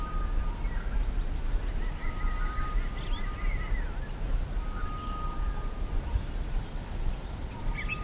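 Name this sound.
insect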